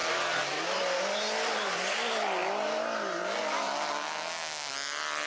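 Stock car engines revving hard on a dirt track, their pitch rising and falling over and over as the drivers accelerate and lift through the bend, over a steady rushing noise.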